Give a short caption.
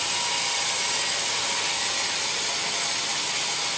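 Band sawmill running and cutting through a teak log, a steady grinding noise.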